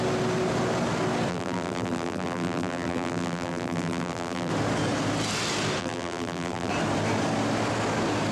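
Antique tractor engine idling steadily while the tractor is hitched to the pulling sled.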